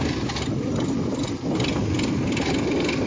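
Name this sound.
boat motor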